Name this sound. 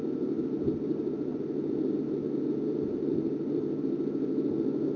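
microphone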